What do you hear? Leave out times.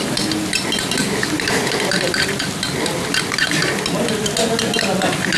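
A utensil stirring a thick, creamy mayonnaise dressing in a glass bowl, with quick, irregular clinks and scrapes against the glass.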